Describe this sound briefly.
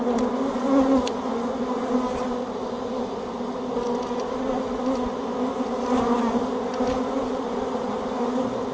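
A honey bee swarm buzzing steadily right at the microphone, as masses of bees crawl and fly around the entrance of a hive box they are walking into. The hum is even, with a low droning pitch and an overtone above it.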